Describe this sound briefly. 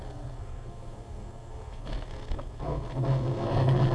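A car driving, its engine and road noise picked up by a dashcam.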